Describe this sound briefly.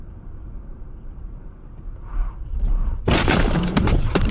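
Car crash heard from inside a dashcam car: steady road noise.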